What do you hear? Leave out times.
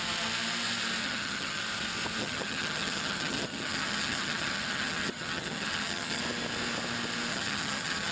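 Multirotor drone's motors and propellers running steadily in flight, a steady whine with wind on the microphone.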